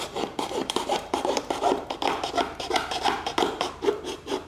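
Knife cutting and scraping a small stick in quick, irregular strokes drawn toward the body, several a second.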